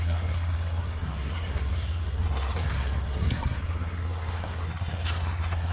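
River current rushing over a rocky bed, with a steady low hum underneath and a few faint, short high chirps in the second half.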